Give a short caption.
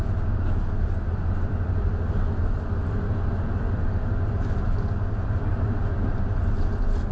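Scania K320IB4x2 bus's diesel engine and drivetrain running steadily: a deep, even drone at a constant pitch with no revving or gear changes.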